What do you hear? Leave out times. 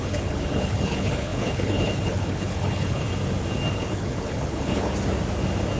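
Steady foundry machinery noise with a low hum, broken by a few faint high beeps and a couple of brief clicks.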